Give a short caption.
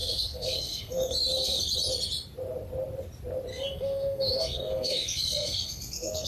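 Birds calling.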